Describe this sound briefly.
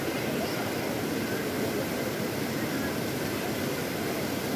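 Fast mountain stream rushing over rocks below a small waterfall: a steady, even water noise, with faint voices of bathers mixed in.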